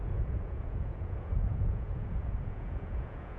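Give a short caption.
Antonov An-124's four D-18T turbofan engines at take-off power during the take-off roll.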